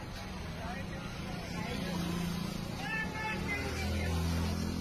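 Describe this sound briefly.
Busy street sound: a hubbub of many people talking over road traffic.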